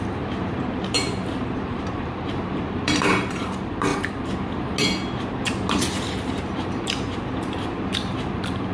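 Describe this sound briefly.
Metal spoon clinking and scraping against a stainless steel bowl while scooping rice.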